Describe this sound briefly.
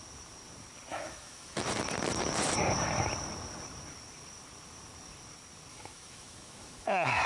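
Insects trill steadily on one high note while a shovel digs into grassy, root-filled soil.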